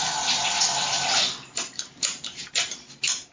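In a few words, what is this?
water tap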